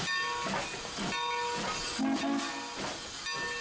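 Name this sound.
steam locomotive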